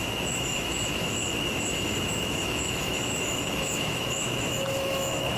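Night insects chirping: a steady high-pitched trill, with a higher chirp pulsing about twice a second above it. A single sharp click sounds about five seconds in.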